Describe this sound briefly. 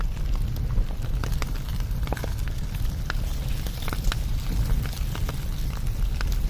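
Wood fire crackling: irregular sharp pops and snaps scattered over a steady low rumble.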